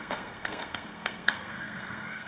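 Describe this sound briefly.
Metal spoon and spatula scraping and clinking against a metal kadai as a thick, wet poppy seed halwa mixture is stirred, with irregular sharp clinks among the scrapes.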